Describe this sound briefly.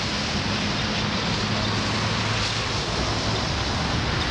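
Rain and traffic on a wet city street: a steady hiss of rain and tyres on wet road.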